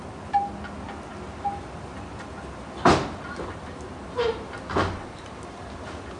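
Copper tie wire being twisted shut over a bonsai's root ball: a few light clicks and small pings, the loudest a little past two and a half seconds in, with two more near the end.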